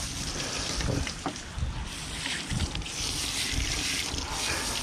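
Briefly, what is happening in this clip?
Wind buffeting the microphone, with a few light knocks and clicks from handling the fish.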